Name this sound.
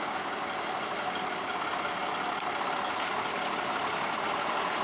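truck engine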